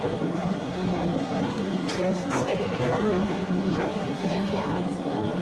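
Steady low hum of the Tomorrowland Transit Authority PeopleMover, the ride train gliding along its track driven by linear induction motors, the hum dipping briefly at regular intervals.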